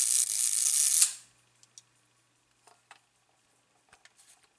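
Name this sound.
camera self-timer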